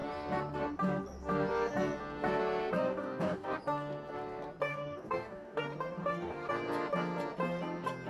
Berlin - Gudruns Kulturraum, Klezmer sounds
the recordist, on his way home, was attracted by klezmer like sounds in front of Gudruns Kulturraum.